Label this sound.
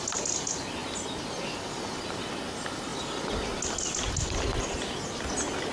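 bird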